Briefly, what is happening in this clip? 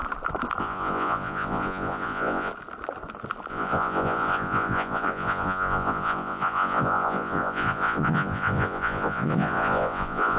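Underwater ambience picked up by an action camera's built-in microphone on a coral reef: a steady muffled hiss scattered with small clicks and crackles.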